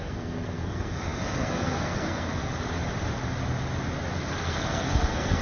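Small waves washing onto a sandy beach, with wind buffeting the microphone; a steady sound of surf.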